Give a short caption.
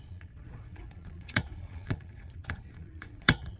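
Sharp, irregular clicks and taps around a desktop PC's CPU cooler fan as it is handled, over a steady low hum.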